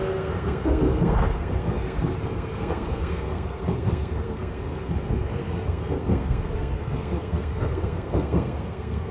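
Tobu 10000-series electric commuter train running at speed, heard from inside a passenger car: a steady low rumble of the running gear with a few short thumps, the loudest about a second in.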